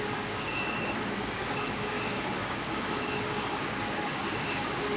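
Dump truck's diesel engine running as the truck drives slowly along a tunnel, a steady loud machinery noise that echoes off the tunnel walls, with a faint tone that comes and goes.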